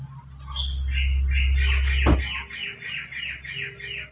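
A rapid series of about ten short, high-pitched animal calls, roughly three a second, with a single sharp knock about halfway through.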